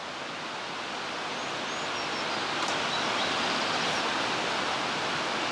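Steady outdoor hiss of wind or water that fades in over the first half-second. A few faint high chirps and a single sharp click come about two and a half seconds in.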